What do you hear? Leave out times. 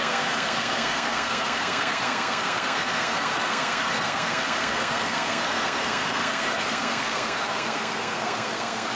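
Steady whirring and humming of a powered-up CNC drill and tap center, with a faint low hum underneath.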